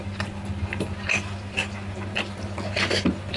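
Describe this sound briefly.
Eating by hand: fingers mixing rice and egg curry on a plate, with chewing and soft mouth clicks scattered throughout, over a faint steady low hum.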